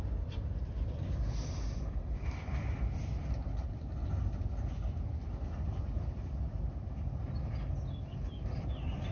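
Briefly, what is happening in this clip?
Freight cars of a long Norfolk Southern mixed freight train rolling past at close range: a steady low rumble of steel wheels on rail, with scattered clicks and clanks.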